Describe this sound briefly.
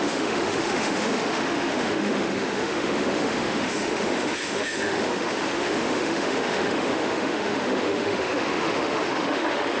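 Freight cars, hoppers and tank cars, rolling past with a steady rumble of steel wheels on rail.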